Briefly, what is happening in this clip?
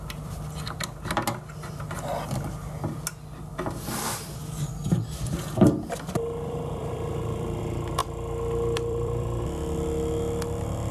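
Small clicks and knocks of hands working plastic spring-clip speaker terminals and plugging in wires.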